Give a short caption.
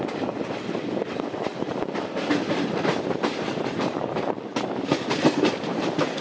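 Indian Railways express coaches running on the rails, heard from an open coach door: a steady rumble with the wheels clicking irregularly over rail joints and points, the clicks bunching in places.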